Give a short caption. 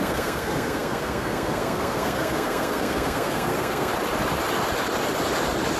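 Surf washing in on a sandy beach, a steady rush of waves with wind noise on the microphone.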